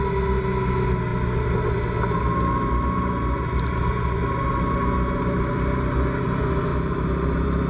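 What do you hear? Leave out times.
Locost race car's engine heard from its open cockpit at speed.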